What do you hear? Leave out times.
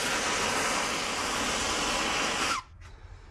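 Gas torch burning with a steady loud hiss, heating the bearing race tool and race so they expand for fitting onto the crankshaft.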